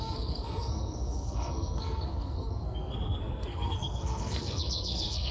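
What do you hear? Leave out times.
Songbirds singing, many short overlapping calls and trills, over a steady low rumble.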